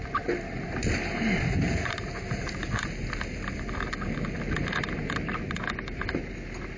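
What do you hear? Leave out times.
Irregular clicks, knocks and rattles of a firefighter's turnout gear and equipment as he moves about on foot.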